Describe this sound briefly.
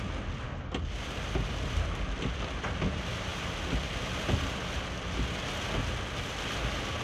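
Heavy rain beating on a car's roof and windscreen, heard from inside the cabin while driving on a wet road.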